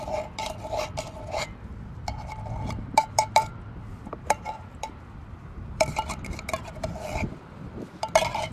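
A metal spoon scraping and clinking inside an opened tin can, scooping out wet food, in several short bursts of strokes with a brief metallic ring.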